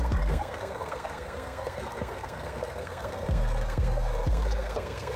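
Shallow creek water trickling and gurgling over rocks and mud, with a few short scrapes and knocks of a shovel digging in the streambed.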